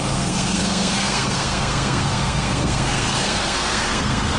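Car driving on a rain-soaked road, heard from inside the car: tyres hissing on the wet surface over a steady engine hum. The hiss swells twice, about half a second in and again around three seconds in.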